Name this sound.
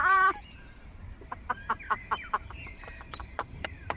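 laughter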